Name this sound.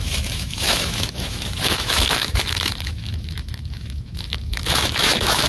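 dry leaves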